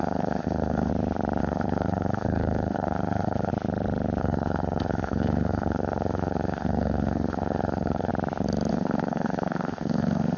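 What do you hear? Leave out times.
Domestic cat purring.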